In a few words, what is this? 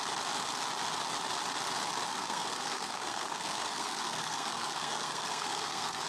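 toy train motor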